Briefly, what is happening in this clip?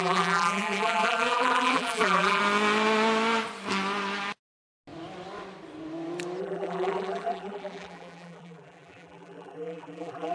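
Historic rally car engines revving up and down through gear changes on a twisty stage.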